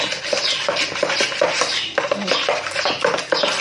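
Metal spoon stirring a thick flour, milk and yeast batter in a plastic mixing bowl, knocking against the bowl in irregular taps, about three or four a second.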